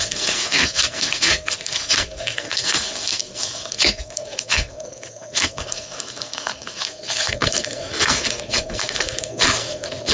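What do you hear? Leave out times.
Slime being squeezed and worked in plastic piping bags: a dense run of irregular crackles, pops and crinkles with short pauses.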